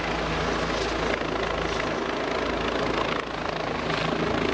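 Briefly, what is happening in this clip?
Bell 429 twin-turbine helicopter close overhead, descending to land on a rooftop helipad, its rotor and engines loud and steady.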